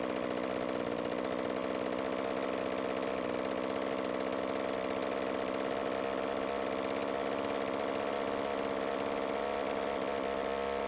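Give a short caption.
Echo CS-2511T top-handle chainsaw's small two-stroke engine running at a steady idle, loud and even.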